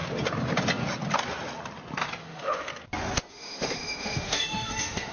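Vehicle noise, loud and rattling, with many short clicks. There is an abrupt cut about three seconds in, after which several high steady tones sound briefly over the noise.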